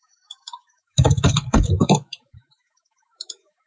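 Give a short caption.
Computer keyboard keystrokes as a password is typed.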